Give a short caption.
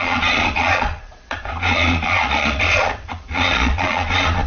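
Hand file rasping on a small metal part held in a vise, in several runs of strokes with short pauses between them.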